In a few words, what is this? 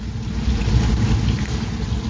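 frying food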